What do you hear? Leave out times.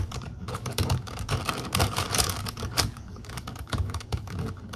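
Plastic Megaminx puzzle being turned fast in the hands: a dense, irregular run of clicks and clacks as its faces are twisted.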